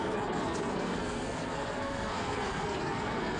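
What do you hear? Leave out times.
Vertical glass milling and drilling machine running: a steady mechanical hum and hiss with a faint held tone, no distinct strikes.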